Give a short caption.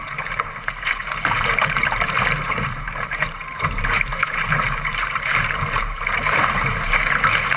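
Water rushing and splashing along the hull of a Laser sailing dinghy driving through choppy water, a steady rush that surges and eases with the waves.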